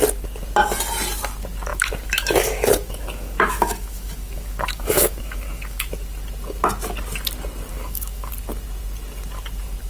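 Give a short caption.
Close-up eating sounds of a person having fish soup: sipping broth from a wooden spoon and the bowl, and chewing, with scattered small clinks of spoon and bowl. Two sharp clacks.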